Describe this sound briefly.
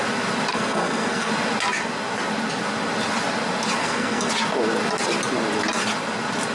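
A wooden spatula and a plastic spoon stir and toss vegetables in sauce in a nonstick frying pan, knocking and scraping against the pan at irregular moments. The vegetables sizzle steadily underneath.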